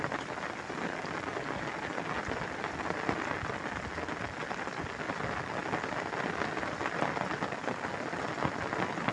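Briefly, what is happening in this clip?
Steady rain falling on muddy ground and standing puddles: an even, unbroken hiss.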